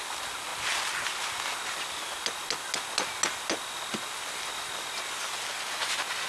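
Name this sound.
tarp fittings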